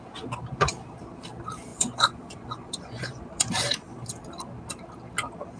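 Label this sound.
clicks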